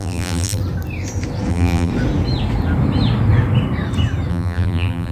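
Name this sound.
rooster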